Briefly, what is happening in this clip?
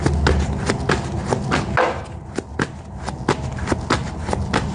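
A deck of tarot cards being shuffled by hand: a run of light irregular card clicks.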